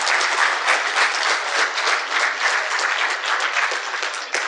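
Audience applauding, many hands clapping at once, fading away near the end.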